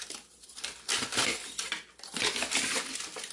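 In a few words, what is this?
household items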